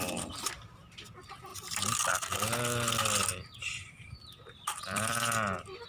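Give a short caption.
A man's voice making drawn-out engine noises ('brrm', 'vroom'), each rising and falling in pitch, several times over.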